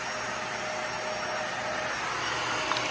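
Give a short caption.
Dyson Ball Animal 2 upright vacuum cleaner running steadily, a thin motor whine over the rush of air, as it is pushed over a hardwood floor.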